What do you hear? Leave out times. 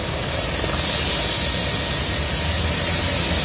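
Airbus H135 air ambulance helicopter running on the ground, its turbines and spinning rotor making a steady noise with a high turbine whine.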